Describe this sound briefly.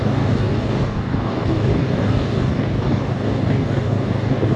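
Honda CB500X parallel-twin engine running at a steady cruise, with wind rushing over the microphone.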